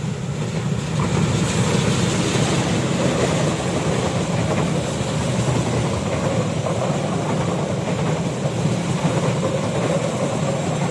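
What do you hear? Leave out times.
Diesel-hauled Argo Dwipangga passenger train passing close by.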